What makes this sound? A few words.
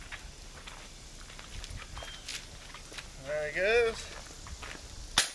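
footsteps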